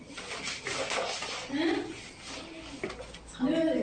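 A cloth rubbed in several strokes over a vinyl floor sheet, with voices talking in the background and a voice rising near the end.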